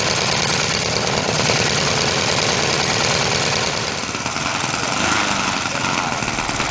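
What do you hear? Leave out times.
Kolm 65 cc four-stroke engine of a large model aircraft running steadily, its propeller turning.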